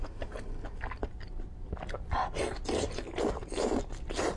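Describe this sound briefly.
Close-miked mouth sounds of a person eating hot pot: chewing and biting, with many quick clicks and smacks and a few short slurps as food is drawn from the chopsticks into the mouth.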